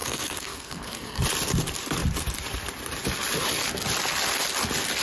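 Cotton drawstring pouch and its cardboard tag rustling and crinkling as hands untie the cord and open the bag, with a few knocks about a second and a half to two seconds in.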